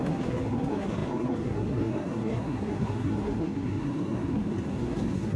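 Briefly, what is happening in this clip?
Passenger train running, heard through an open carriage window: a steady low hum over the rush of wheels on rail.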